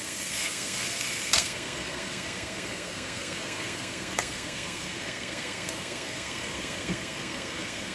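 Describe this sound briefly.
Chicken pieces sizzling in a hot wok while a metal wok spatula stirs and scrapes them, with frequent sharp clinks of the spatula against the wok.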